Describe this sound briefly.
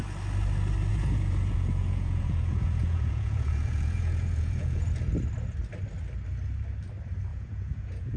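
A vehicle's engine running with a low rumble.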